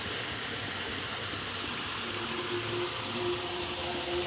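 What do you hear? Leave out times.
Steady outdoor background noise with no distinct event.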